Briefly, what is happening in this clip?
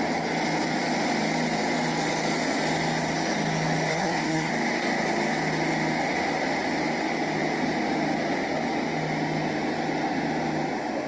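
Model class 150 diesel unit pulling away from the platform.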